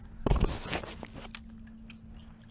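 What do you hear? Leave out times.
Irregular knocks and thumps on a fiberglass boat deck, from footsteps and fishing gear being handled, over a steady low hum.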